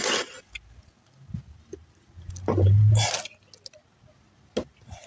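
Scissors and a small spring retaining key scraping and clinking against a BMW M52 oil pump body as the key is pushed into place. There is a short scrape near the start and a louder knock and rub about two and a half seconds in.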